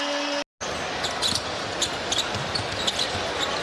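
Arena crowd noise with a steady held tone, broken off abruptly by an edit cut about two-thirds of a second in. After it comes live NBA game sound: a basketball dribbling on the hardwood court, short high squeaks of sneakers and a crowd murmur.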